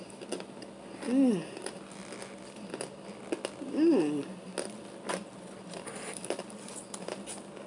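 Crunchy bites and crumbling of a hard chunk of baked starch, a quick run of short, crisp cracks. Two brief hums of the voice come about two seconds and four seconds in.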